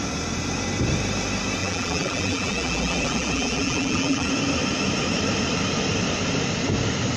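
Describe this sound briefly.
Electric passenger train pulling out toward the tunnel, a steady rumble and rushing of its wheels and motors that grows slightly louder, with three dull knocks.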